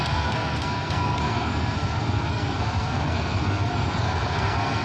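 Two coupled GEA-class GE diesel-electric locomotives running light past at low speed, their engines making a steady drone with a faint thin whine over it.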